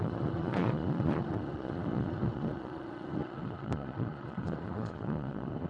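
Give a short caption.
Motorcycle engine running as the bike rides slowly.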